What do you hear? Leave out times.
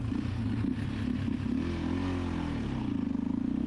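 ATV engine running and revving as the quad pulls away and rides a dirt trail, its pitch rising and falling with the throttle.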